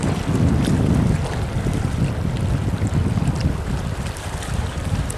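Wind buffeting the microphone in uneven gusts, a heavy low rumble, over small waves lapping on the rocky shore of a lake.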